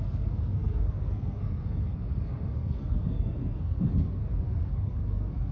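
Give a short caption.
Interior ride noise of an X'Trapolis electric multiple unit running at speed: a steady low rumble of wheels on rail.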